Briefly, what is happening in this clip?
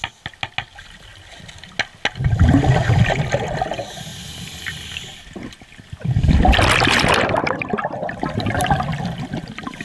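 A scuba diver breathing through a regulator underwater.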